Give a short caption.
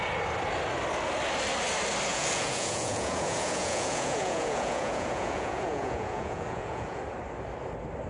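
Twin-engine jet airliner on landing approach passing low overhead.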